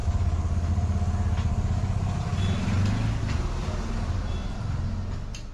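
Auto-rickshaw's small engine running, heard from inside the passenger cabin: a loud, steady low rumble with traffic and road noise, cutting off suddenly near the end.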